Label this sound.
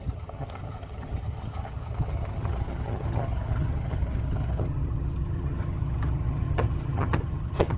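vehicle engine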